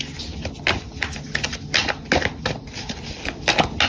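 A deck of tarot cards being shuffled by hand: irregular soft clicks and flicks of cards against each other, the sharpest about two seconds in and again near the end.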